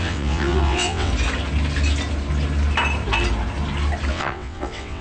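Metal spoon and fork clinking against a glass bowl while stirring and lifting thick lomi noodle soup, with a few sharp clinks, the loudest about four seconds in.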